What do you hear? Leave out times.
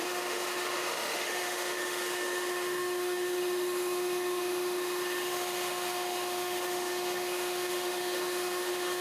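Shop-Vac 6-gallon wet/dry vacuum running steadily, a loud continuous motor noise with a steady pitched whir.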